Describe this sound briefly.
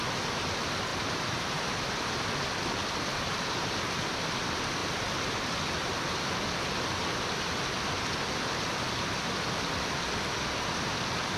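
Fast, shallow stream rushing over rocks and small cascades: a loud, steady rush of water.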